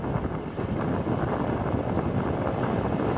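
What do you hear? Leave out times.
Steady wind noise buffeting the microphone over waves breaking on the shore.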